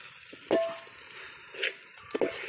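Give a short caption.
A steel spoon knocking and scraping against a metal pot as a thick spice masala is stirred.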